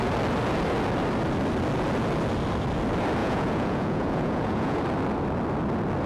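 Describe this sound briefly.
Loud, steady rush of wind and airflow over the microphone of an action camera riding on an EasyStar RC model plane in flight, a dense rumble with no clear motor tone standing out.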